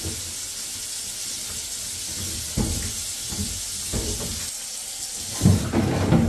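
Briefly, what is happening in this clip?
Glass refrigerator shelves and plastic crisper drawers being washed by hand in soapy hot water: sloshing, splashing and scrubbing, with irregular knocks of glass and plastic.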